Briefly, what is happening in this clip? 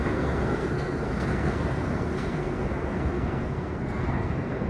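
New York City subway 6 train pulling out of a station.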